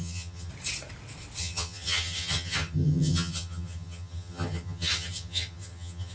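Pokémon trading cards being handled and flicked through: scattered light clicks and snaps of card stock, with a soft low thump about two and a half seconds in.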